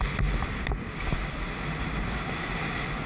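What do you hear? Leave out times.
Steady wind rushing over an action camera's microphone as the rider gallops a horse across open grass.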